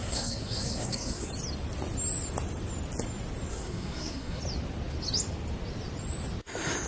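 Small birds calling: thin high whistles early on, then a quick run of short chirps about halfway through, over a steady low rumble.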